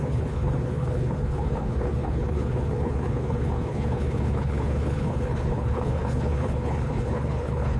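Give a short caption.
Komatsu D53P bulldozer's diesel engine running steadily at an even pitch, a loud low drone with a steady whine above it.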